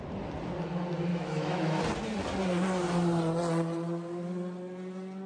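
Rally car passing at speed. The engine grows louder as it comes by, its note drops about two seconds in as it goes past, then holds steady as the car pulls away up the road.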